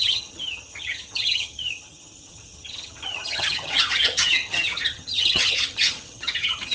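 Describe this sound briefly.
Caged budgerigars chirping and chattering.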